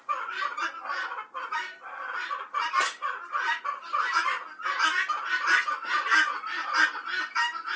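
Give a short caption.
A flock of helmeted guineafowl calling.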